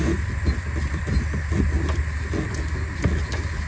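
Socket wrench with an 8mm socket tightening a hose clamp on a steering rack boot: faint, irregular clicks and small handling noises over a steady low hum.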